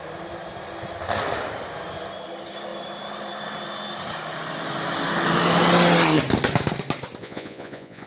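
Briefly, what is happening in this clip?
Rally car running flat out on a gravel stage.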